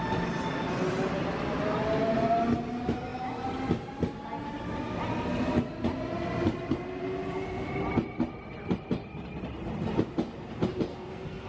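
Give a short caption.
Nankai 8300 series electric train pulling away from the platform: its inverter whine rises in pitch in several stacked tones as it accelerates. Wheels clatter over rail joints as the cars pass.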